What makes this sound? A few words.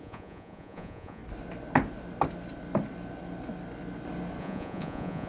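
knock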